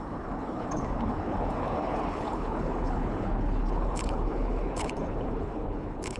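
Street traffic noise at a residential crossing, swelling to a peak about three and a half seconds in and then easing off, with a few sharp clicks in the second half.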